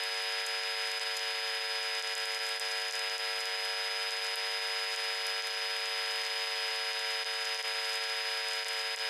Utena, Lithuania, traffic as electromagnetic field
electromagnetic antenna near the street. cars passing by...